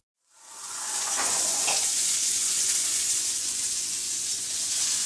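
Hanger steaks frying in foaming butter in a hot frying pan: a steady sizzle that fades in about half a second in.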